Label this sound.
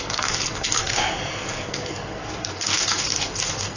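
plastic wrapper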